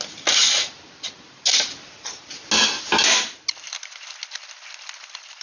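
Printed paper templates being cut out: a few short, crisp cutting and rustling sounds in the first three and a half seconds, the last two the loudest, then only faint ticks.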